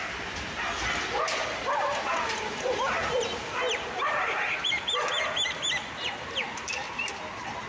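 A dog barking several times, then a bird giving a quick run of short high chirps, about four a second.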